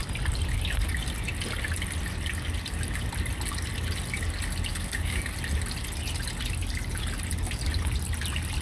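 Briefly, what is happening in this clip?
Water trickling and dribbling steadily into a small garden fish pond, with a few low rumbles now and then.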